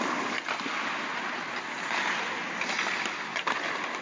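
Ice hockey skates scraping and carving across the ice, with a few sharp clacks of sticks and pucks, two of them close together near the end, in a large empty arena.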